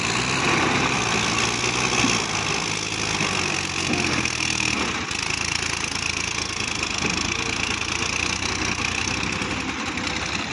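Diesel engine of a Sonalika DI 750 III tractor running steadily while it hauls a loaded trolley through soft mud.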